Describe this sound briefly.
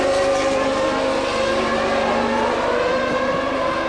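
Formula One cars running slowly in a queue behind the safety car, their engines held at steady, moderate revs in a high whine.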